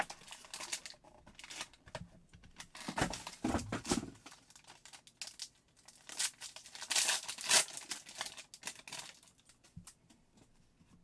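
Silver foil wrapper of a football trading-card pack crinkling and being torn open by hand, in a run of short rustles with the loudest ones a little past halfway. It quietens to faint handling of the cards near the end.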